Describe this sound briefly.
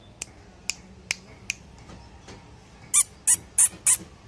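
Cockatiel calling: four short, sharp chirps.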